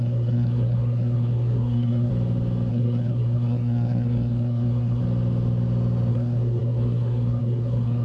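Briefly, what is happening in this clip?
Light aircraft's piston engine and propeller droning steadily in flight, heard from inside the cabin, a deep even hum with no change in pitch.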